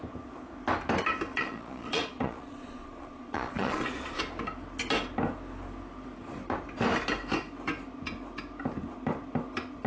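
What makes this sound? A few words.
hand tool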